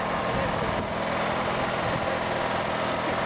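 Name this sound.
tractor engine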